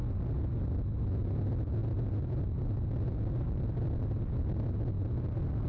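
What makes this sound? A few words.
wind and surf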